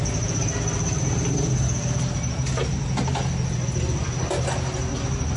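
Street background dominated by a steady low engine hum, with a few light clicks and knocks scattered through it.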